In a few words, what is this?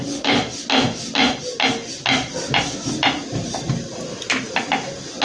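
rolling pin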